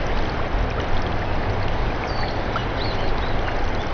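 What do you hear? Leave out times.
Steady rush of flowing water, with faint high chirps now and then.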